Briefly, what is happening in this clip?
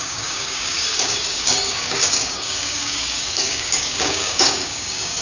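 A metal spatula stirring drumsticks and potatoes in a metal kadai, with repeated scrapes and clicks against the pan, over a steady sizzle as the mustard sauce cooks down nearly dry.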